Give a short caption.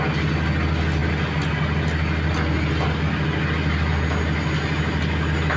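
Fishing boat's engine running at a steady low drone as the boat moves slowly along.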